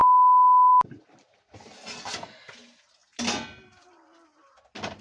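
A steady high beep, like a test tone, for about a second, cut off sharply. Then rustling and clinks of metal kitchenware being handled: the loudest is a clatter with a short ring a little past the middle, and another clink comes near the end.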